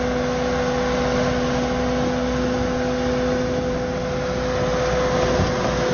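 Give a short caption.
Bobcat T650 skid steer's Kubota V3307 3.3-litre four-cylinder turbo diesel running steadily, with a steady droning tone over the engine noise.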